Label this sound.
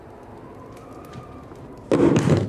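pistol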